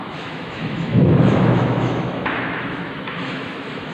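A dull thud about a second in, trailing off into a fading low rumble. After it come a couple of faint scratchy strokes of chalk writing on a blackboard.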